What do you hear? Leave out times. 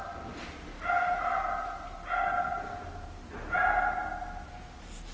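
A dog barking repeatedly.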